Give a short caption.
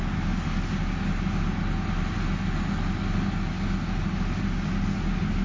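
Heavy diesel engines of Liugong single-drum road rollers running steadily at working speed, a constant low engine drone with a deep hum underneath.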